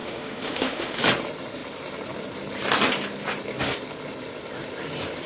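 Meat and onions simmering in liquid in a pot: a steady bubbling hiss, broken by a few brief sharp clicks.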